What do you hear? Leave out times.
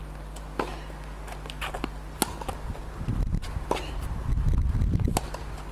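Tennis rally.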